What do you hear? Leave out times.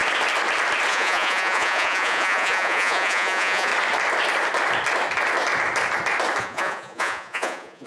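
Audience applauding steadily.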